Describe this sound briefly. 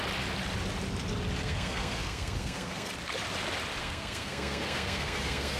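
Wind buffeting the microphone over small waves washing on the shore, with a vehicle engine humming low as the ute reverses the boat trailer.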